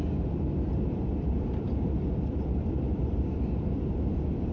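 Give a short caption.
Steady cabin noise of a jet airliner in its climb after takeoff: engine and airflow noise, heaviest in the deep bass and unchanging throughout.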